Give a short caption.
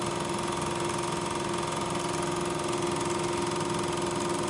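Steady machine whir with a constant whine and hiss, unchanged from start to finish and deaf to the picture cuts. This is the running noise of the film-transfer equipment on a silent 8mm film, not the trains on screen.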